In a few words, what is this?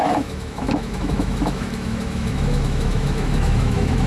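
rumble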